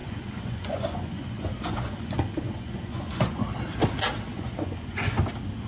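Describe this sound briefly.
Polyurethane exhaust hanger being pushed and twisted by hand onto a steel hanger rod, lubricated with silicone spray: faint rubbing and creaking with scattered small clicks and knocks.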